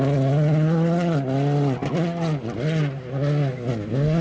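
Škoda Fabia Rally2's turbocharged four-cylinder engine at high revs on a gravel stage. The note climbs and drops several times as the driver shifts and lifts, with short dips about two and four seconds in.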